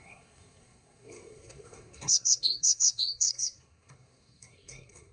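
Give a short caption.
Cinereous tit singing.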